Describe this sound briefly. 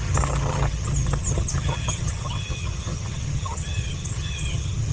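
Domestic cat purring steadily, swelling and fading in a slow breathing rhythm, with small birds chirping in short high notes over it.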